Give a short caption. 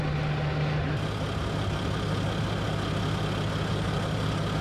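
Parked police vehicles' engines idling with a steady low hum.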